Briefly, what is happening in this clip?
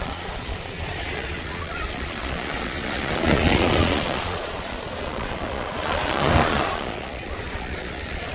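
Small waves breaking and washing up a sandy shore.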